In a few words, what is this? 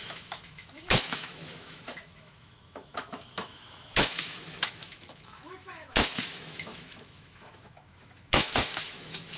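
suppressed rifle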